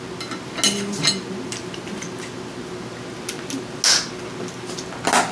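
Cooked snow crab leg shells cracking and snapping as they are broken open by hand and with a shell tool: a few short, sharp cracks, the loudest about four seconds in.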